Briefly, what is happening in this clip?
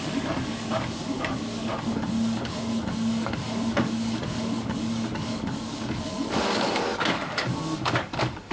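Canon printer printing sheets of stickers: the print carriage shuttles with a steady motor hum and fast, regular ticking.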